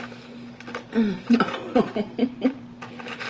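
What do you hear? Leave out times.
Close-up eating sounds of a Big Mac and fries: chewing and wet mouth clicks over a steady low electrical hum.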